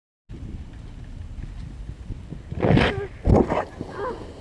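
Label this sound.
voice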